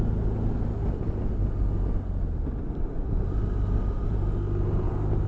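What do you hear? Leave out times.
Motorcycle engine running steadily at road speed, a low hum under the rush of wind and road noise.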